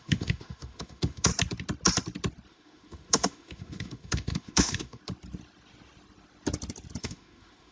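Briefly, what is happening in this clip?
Typing on a computer keyboard: runs of rapid, irregular key clicks broken by short pauses.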